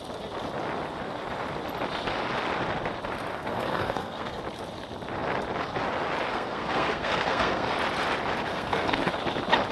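Wind rushing over the microphone and mountain-bike tyres rolling over a dusty gravel track while riding, with one sharp knock about nine and a half seconds in.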